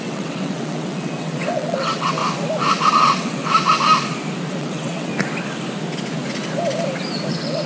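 Plain chachalacas calling in a loud, harsh, repeated chorus for a couple of seconds, with softer cooing from white-winged doves before and after.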